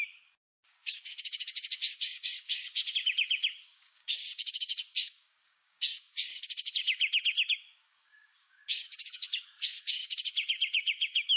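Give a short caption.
Kapas tembak songbird singing clear, loud phrases of rapid, high repeated notes. The phrases come one after another with short pauses, about a dozen of them, and several end in a quick downward slur.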